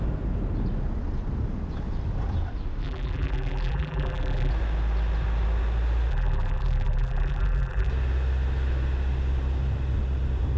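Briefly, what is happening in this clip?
Car driving on city streets, heard from the car itself: a steady low rumble of engine and tyre noise.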